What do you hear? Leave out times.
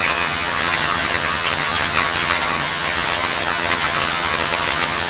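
Steady rain falling, an even hiss with many small drop ticks.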